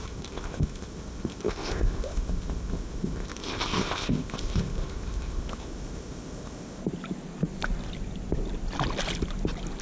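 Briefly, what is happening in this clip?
Scattered small knocks and clicks on a kayak, with water movement around the hull.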